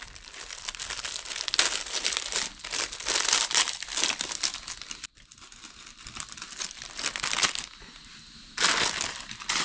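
Plastic instant-noodle packets crinkling and rustling as they are handled and torn open, in bursts with a short pause near the middle.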